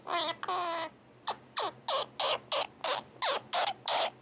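Indian ringneck parakeet vocalizing: two longer pitched calls in the first second, then a rapid run of short, falling squawks, about three a second.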